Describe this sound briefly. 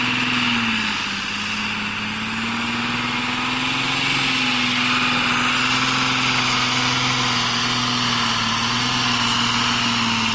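Old truck's engine pulling a heavy load of firewood up a muddy forest track. It runs at a steady pitch that sags briefly a few times as it labours on the climb.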